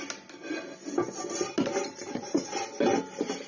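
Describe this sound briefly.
Hand rivet gun clicking and clanking as its handles are squeezed to set a pop rivet in a hole in an enameled steel pot, each stroke ringing through the pot.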